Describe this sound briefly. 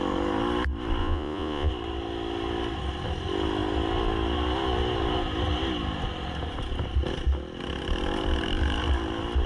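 Dirt bike engine being ridden hard, its pitch rising and falling as the throttle opens and closes.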